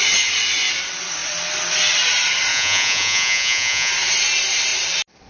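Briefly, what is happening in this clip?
Handheld angle grinder grinding a steel square-tube frame.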